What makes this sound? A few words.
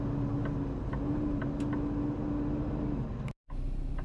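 truck engine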